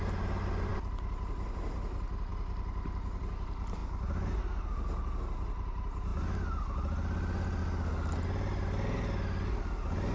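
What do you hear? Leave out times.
Motorcycle engine running while riding slowly, its pitch rising and falling as the revs change.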